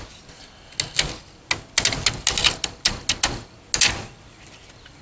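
Adhesive backing liner being peeled off a plastic emblem set: a run of irregular sharp clicks and crackles that stops about four seconds in.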